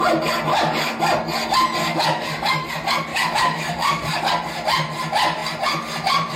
the sound of metal being sawed
soundmap nrw - social ambiences and topographic field recordings
Cologne, Germany, May 2012